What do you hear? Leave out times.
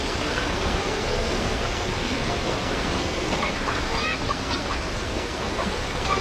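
Steady rush of high, fast-flowing floodwater, an even noise with no break.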